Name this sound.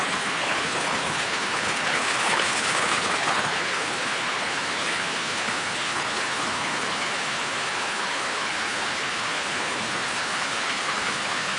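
moving boat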